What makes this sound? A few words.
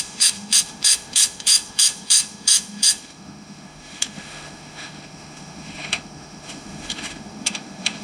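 ratchet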